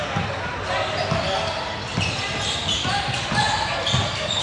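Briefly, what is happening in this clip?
A basketball dribbling on a hardwood gym floor, with the voices of players and onlookers echoing in the large hall.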